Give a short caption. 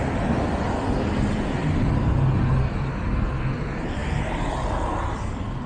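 City road traffic.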